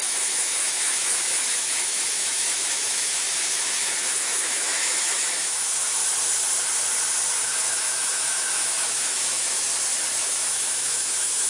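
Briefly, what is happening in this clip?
Dry ice blaster nozzle firing pellets on compressed air against a car's suspension and undercarriage: a loud steady hiss, whose tone changes abruptly a few times.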